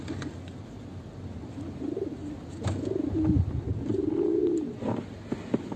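Pigeons cooing: a run of low, drawn-out coos starting about one and a half seconds in, with a few sharp clicks between them.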